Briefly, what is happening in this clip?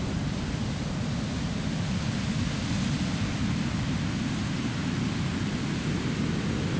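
Atlantic surf breaking on a sandy beach.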